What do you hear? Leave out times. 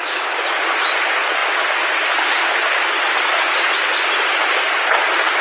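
Outdoor ambience.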